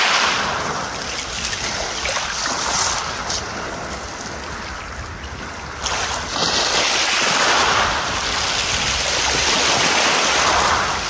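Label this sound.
wind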